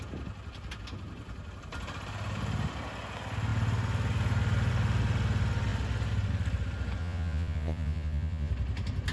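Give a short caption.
Kawasaki Mule SX side-by-side's single-cylinder engine running as it drives, the revs rising and falling.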